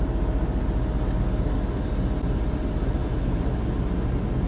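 Electric motor of a Jeep Cherokee's panoramic sunroof shade running steadily as the power sunshade slides open.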